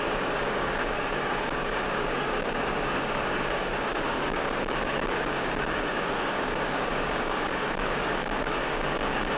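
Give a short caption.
Steady engine drone and road noise inside a truck cab at highway speed, holding even throughout.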